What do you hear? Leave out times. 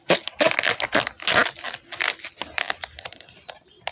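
The outer sheaths of a banana stem being peeled off by hand.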